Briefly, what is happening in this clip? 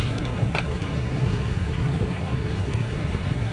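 Pickup truck's engine and road noise heard from inside the cab while driving: a steady low rumble with scattered small clicks and knocks.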